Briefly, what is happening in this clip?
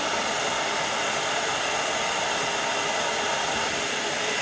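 Blow dryer running steadily, a continuous rush of air drying a wet dog's coat.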